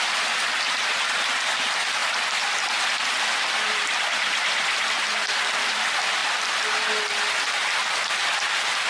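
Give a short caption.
Steady rain falling: an even hiss with scattered sharp drop hits.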